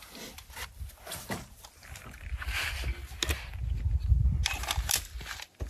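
Rustling and bumping as a person sits down at a wooden picnic table and handles a CZ 75B pistol, with scattered small clicks and one sharp, loud click about five seconds in.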